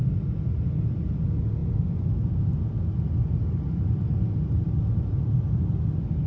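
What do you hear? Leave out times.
Jet airliner cabin noise on landing approach: a steady low rumble of engines and rushing air heard from inside the cabin, with a faint steady whine over it.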